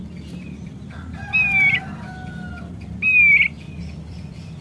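Male thick-billed white-eye (opior paruh tebal) giving two loud, clear, steady high whistled notes, each under half a second, about a second and a half apart. A fainter, longer, lower drawn-out call sounds underneath the first note.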